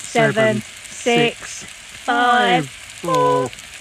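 T-bone steaks sizzling on the hot grill plate of a Ninja Woodfire grill: a steady frying hiss. Over it a voice counts down, about one number a second.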